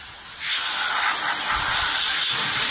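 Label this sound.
air blow gun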